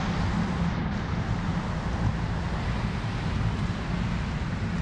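Storm wind buffeting the microphone of a camera on a moving cargo bike: a loud, steady rumble with a hiss over it.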